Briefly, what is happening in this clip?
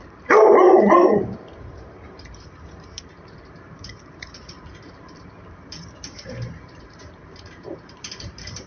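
A dog barking in three short bouts.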